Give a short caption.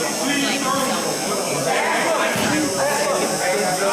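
Indistinct talking from spectators and players in a gymnasium, heard as a steady background of voices with no clear words.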